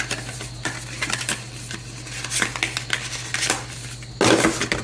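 White cardboard packaging insert being handled and turned over, with light scrapes and clicks of card and a louder rustle about four and a half seconds in. A low steady hum runs underneath.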